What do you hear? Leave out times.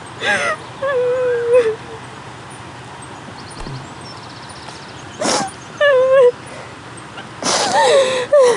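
A woman crying.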